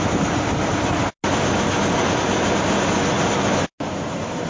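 Loud steady hiss with an engine-like hum beneath it. The sound cuts out completely for a moment twice, about one and a half seconds in and again about four seconds in.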